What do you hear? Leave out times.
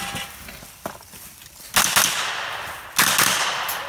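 Rapid gunfire from a pistol-caliber carbine during a timed USPSA stage: shots mostly in quick pairs with short pauses between.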